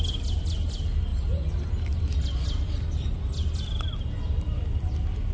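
Birds calling: several runs of quick, high, falling notes, with a thin high trill that stops just after the start, over a steady low background rumble.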